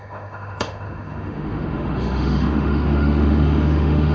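Kumtel electric fan heater switched on with a click about a second in, its fan motor spinning up and the blowing growing louder over the next two seconds, then running steadily. The repaired heater is working again and blowing well.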